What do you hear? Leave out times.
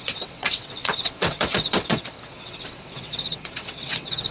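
Night-time crickets chirping steadily in quick pulses.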